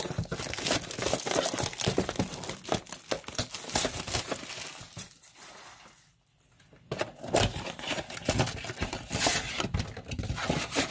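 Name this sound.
card pack wrapper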